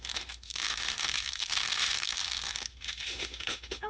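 Plastic candy wrappers and small cellophane candy bags crinkling and crackling as they are handled and sprinkled into a basket. The crinkling runs densely for about three seconds, with a short lull near the end.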